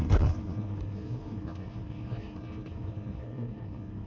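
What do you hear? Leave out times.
Car driving along a wet highway heard from inside the cabin: steady engine hum and tyre noise that slowly fades.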